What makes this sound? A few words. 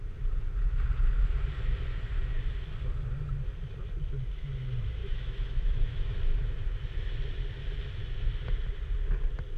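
skis on snow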